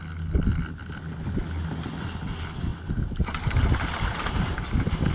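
Wind buffeting the microphone of a rider on a moving high-speed quad chairlift, a gusty low rumble with faint steady tones behind it. About three and a half seconds in, a hiss of rushing air rises sharply and stays.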